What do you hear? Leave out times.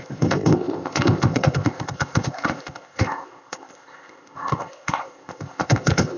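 Typing on a computer keyboard: several bursts of key clicks with short pauses between them.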